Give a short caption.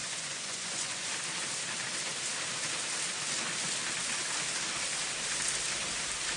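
Steady rain falling, a hiss of many drops with scattered sharper taps.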